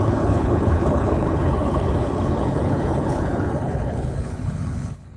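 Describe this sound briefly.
A motor vehicle running.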